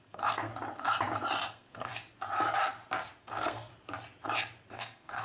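A spoon stirring and scraping dry roasted semolina and sugar around a non-stick pan, in a steady rhythm of about ten raspy strokes: the sugar being mixed into the rava for kesari bath.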